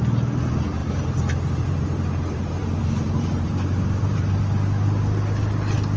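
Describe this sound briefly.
PAZ-4234-05 bus's diesel engine running steadily under way, with road noise, heard from inside the passenger cabin. A few light rattles come through the drone.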